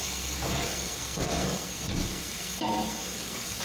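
Gas stove burner hissing steadily on a high flame under a large pot of liquid heating toward the boil. Four or five light knocks or clinks sound over it, the sharpest nearly three seconds in.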